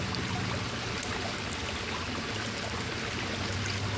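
Steady rushing hiss with a faint low hum and a few faint ticks.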